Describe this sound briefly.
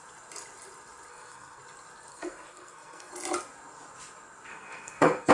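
Water poured from a jug into a pot of sautéed seafood and vegetables, a faint steady splashing of water into the liquid.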